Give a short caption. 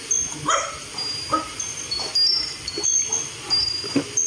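A dog whining and yelping in short rising calls.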